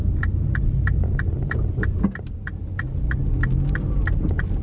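A car's turn-signal indicator ticking steadily, about three ticks a second, over the low rumble of the engine and tyres inside the cabin.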